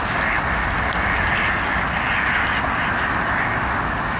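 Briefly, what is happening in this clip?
Birds calling over a steady background noise.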